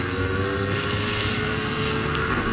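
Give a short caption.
Motorcycle engine heard from on the bike while riding, its pitch rising again and again as it accelerates, over a steady rush of wind and road noise.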